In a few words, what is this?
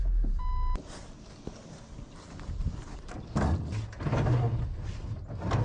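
car chime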